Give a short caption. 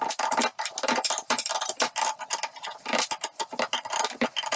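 A spanner working the nut along a threaded pulling bar, with rapid, continuous metal clicking and rattling, as the tool draws needle roller bearings into a Classic Mini front top suspension arm.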